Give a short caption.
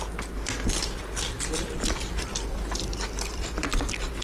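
Two people eating mutton biryani by hand close to the microphone: chewing and lip smacks.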